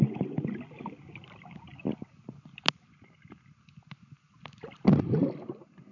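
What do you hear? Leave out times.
Underwater water noise picked up by a submerged camera.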